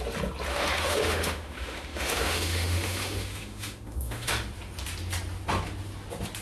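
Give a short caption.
A floor mop swishing across the floor.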